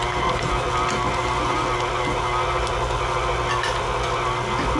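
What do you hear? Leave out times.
A spatula scrapes and clatters against a steel mixing bowl.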